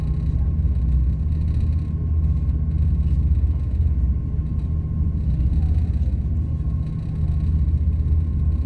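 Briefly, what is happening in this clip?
Engine drone of a passenger ferry underway, heard inside its cabin: a steady low rumble with a constant thin whine above it.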